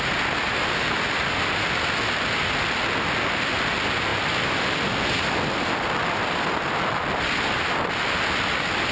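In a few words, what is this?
model airplane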